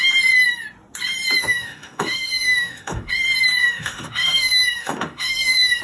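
A cat meowing repeatedly: about six similar calls, each close to a second long and sliding slightly down in pitch, coming about once a second.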